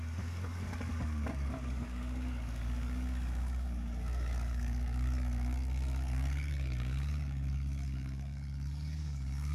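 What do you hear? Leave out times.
Lada Niva's engine running under load on sand.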